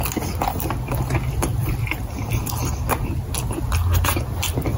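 A person biting into and chewing a mouthful of a toasted-bread breakfast sandwich, with many small crunches and mouth clicks. A faint low hum lies underneath.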